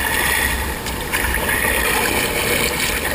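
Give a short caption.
Paddle blades dipping and splashing stroke after stroke, with water slapping and lapping against the hull of a Fluid Bamba sit-on-top kayak.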